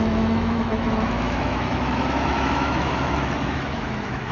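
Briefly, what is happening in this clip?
Heavy diesel trucks driving past one after another, engines pulling away and changing pitch as they accelerate.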